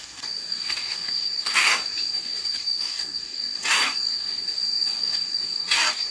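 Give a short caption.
A steady high-pitched whine.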